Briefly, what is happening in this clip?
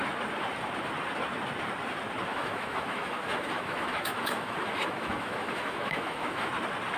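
Steady rushing background noise with a few sharp clicks and cracks from cooked shrimp shells being peeled and chewed by hand.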